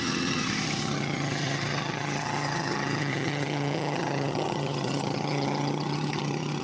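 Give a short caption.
An engine running.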